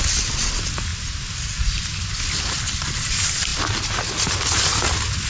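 Water splashing and dry reeds rustling as a hand grabs a pike at the water's edge and lifts it, with a few sharp clicks and ticks scattered through.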